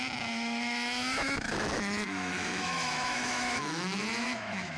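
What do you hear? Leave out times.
Race car engine driven hard, its revs climbing and dropping over and over with gear changes and throttle lifts.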